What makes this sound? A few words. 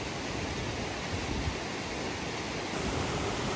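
rushing noise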